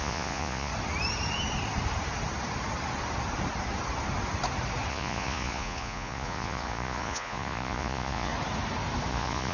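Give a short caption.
Steady hum of road traffic.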